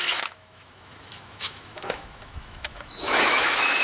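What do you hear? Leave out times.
Cordless drill boring down into the trailer's steel mesh deck in three short runs, to bolt down a motorcycle wheel chock. The last run is the longest, and its whine rises in pitch.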